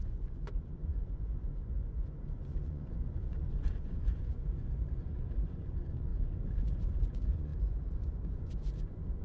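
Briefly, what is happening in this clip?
A steady low rumble, with a few light clicks and taps from small A/C parts being handled.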